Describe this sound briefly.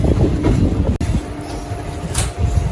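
Indian Railways express train running along the track: a steady low rumble with irregular wheel clatter over the rail joints.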